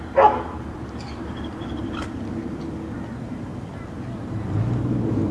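A dog barks once, about half a second in, over a faint steady background hum. Faint high chirps follow, and a low rumble rises near the end.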